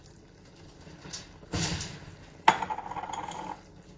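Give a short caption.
Steaks quietly simmering in a wine sauce in a large pan, a faint steady bubbling.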